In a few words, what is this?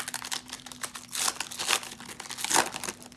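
card pack wrapper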